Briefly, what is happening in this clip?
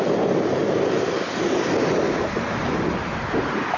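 A heavy vehicle passing close by on the street.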